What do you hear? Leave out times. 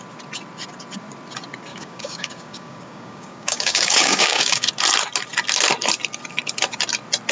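Trading cards being handled and flicked through, giving scattered light clicks.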